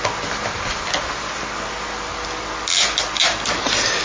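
Hand saddle-stitching leather clamped in a wooden stitching clam: a few faint ticks, then, about three seconds in, a brief scrape of thread drawn through the stitching holes followed by a sharp click.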